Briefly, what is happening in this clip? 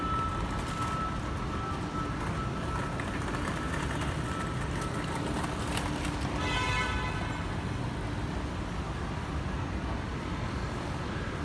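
City road traffic: a steady hum of passing cars.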